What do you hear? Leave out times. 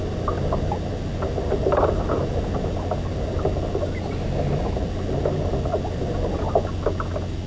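Scattered clicks, rubs and small knocks from a spinning rod and reel being worked from a plastic fishing kayak, over a steady low hum.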